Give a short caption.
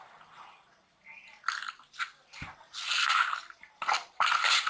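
Metal spoon stirring gram-flour batter in a bowl: wet squelching and scraping, with short clicks of the spoon against the bowl.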